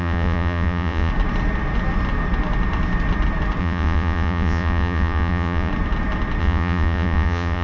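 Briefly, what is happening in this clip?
Inside a JNR 113 series electric train pulling slowly into a station: a steady rumble of the wheels and running gear with a thin high tone held throughout.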